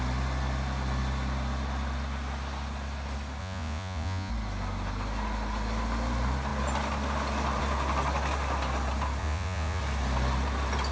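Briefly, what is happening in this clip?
Diesel engine of a Komatsu D20P crawler bulldozer running under work.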